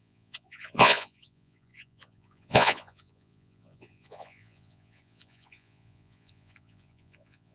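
Sea water splashing against the hull of a small outrigger boat: two short splashes about a half and two and a half seconds in, with smaller drips and slaps after.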